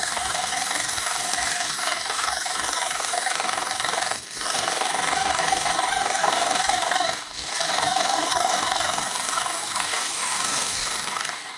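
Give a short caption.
Scroll saw running, its fine blade cutting through 10 mm birch plywood with a steady mechanical chatter that dips briefly a few times.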